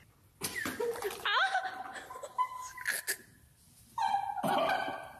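After about a second of quiet, people laughing and shrieking in loud bursts, with sharp sneeze-like and cough-like outbursts between them.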